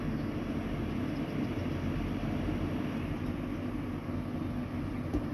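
Steady low outdoor rumble with a faint steady hum, of the kind that distant city traffic makes.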